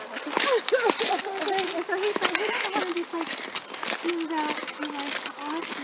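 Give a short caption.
Indistinct voices in the background.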